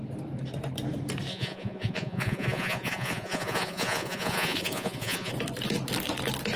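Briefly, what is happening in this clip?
Paper rustling and crinkling as a sleeve is slid off a tin cookie box and its paper lining is folded back, with small clicks and taps of the tin lid and box.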